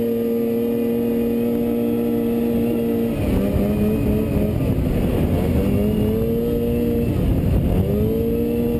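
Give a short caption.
Polaris 500 Indy Trail Touring snowmobile's two-stroke twin engine under way, its revs dropping and climbing again and again as the throttle is worked.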